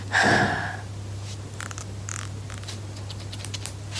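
A short breathy exhale close to the microphone, then scissors snipping: a string of light, sharp clicks in the second half, over a steady low hum.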